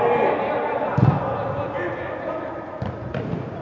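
A football being kicked hard in a large indoor hall, one sharp thud about a second in with a lighter knock near the end, while players' voices call and echo off the hall.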